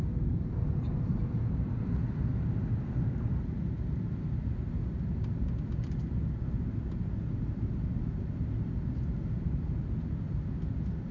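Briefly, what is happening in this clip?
Airbus A330-200 cabin noise on the approach to landing, heard from a window seat over the wing: a steady low rumble of the engines and the airflow past the airframe.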